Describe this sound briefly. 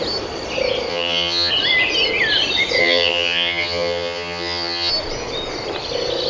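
Forest ambience of many small birds chirping and twittering over a steady high insect trill.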